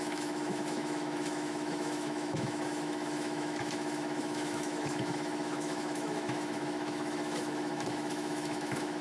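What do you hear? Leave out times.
A steady low machine hum, with a few sharp clicks and light rustling as plastic-wrapped items are handled and dropped into plastic storage bins.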